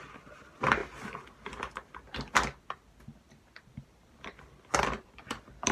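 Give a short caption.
Makeup cases and tools being handled: irregular light clicks and taps.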